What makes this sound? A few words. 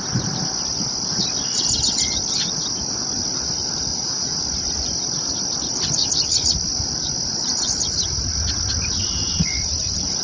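insects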